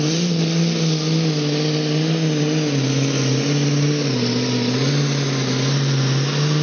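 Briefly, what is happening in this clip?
Massey Ferguson farm-class pulling tractor's diesel engine at full throttle, dragging the weight sled.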